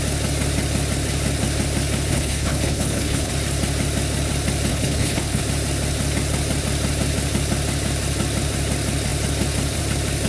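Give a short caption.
6.9 litre diesel engine cranked steadily by its starter without firing, the long crank that purges air from the fuel system and injectors before a first start.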